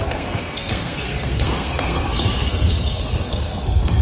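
Badminton doubles rally on a wooden sports-hall floor: several sharp racket hits on the shuttlecock, short shoe squeaks and thudding footfalls, all echoing in the large hall.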